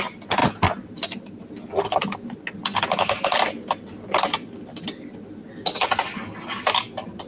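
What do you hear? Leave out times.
Handling noise.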